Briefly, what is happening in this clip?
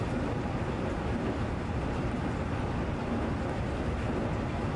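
Nankai 8300 series electric train running along the line, heard from inside the leading car: a steady rumble of wheels on rail and running gear, with no distinct motor whine.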